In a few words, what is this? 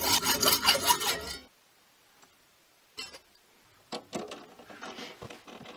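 hacksaw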